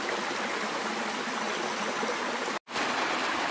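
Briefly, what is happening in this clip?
Shallow rocky forest stream running over stones: a steady rush of water.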